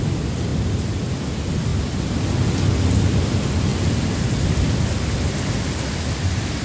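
Heavy rain pouring down in a thunderstorm, a steady rushing noise with a deep low rumble underneath.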